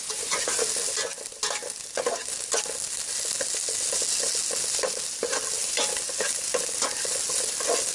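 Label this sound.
stir-frying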